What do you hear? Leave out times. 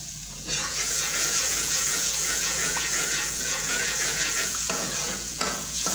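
Red chilli powder frying in oil and a little water in a steel kadhai, sizzling, while a perforated steel slotted spoon stirs it and scrapes and taps against the pan.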